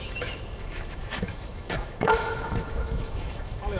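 A wooden kyykkä throwing bat lands with a single sharp clack about two seconds in, then rings briefly with a hollow wooden tone.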